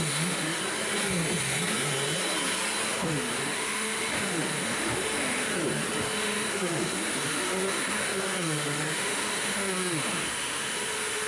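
Corded upright vacuum cleaner running steadily, its motor tone dipping and rising over and over as it is pushed across the floor. It is switched off just before the end and winds down with a brief falling whine.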